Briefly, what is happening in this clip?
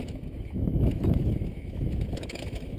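Mountain bike descending a dirt trail: wind buffeting a handlebar-mounted camera microphone and tyres rumbling over the ground, swelling and easing with speed, with a few sharp knocks from the bike over bumps.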